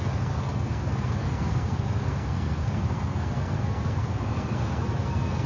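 Steady in-cabin drone of a VW Super Beetle with an air-cooled 1600cc engine cruising at highway speed, engine noise mixed with road and wind noise.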